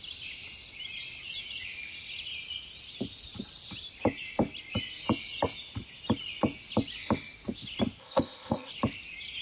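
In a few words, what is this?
chopping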